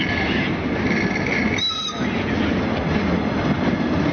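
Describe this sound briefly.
Air whistle on a freight caboose blowing in separate blasts.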